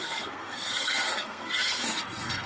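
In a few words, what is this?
wood lathe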